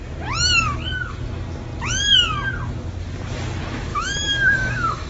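A young Bengal kitten mewing: three high, thin mews, each rising then falling in pitch, the last one the longest.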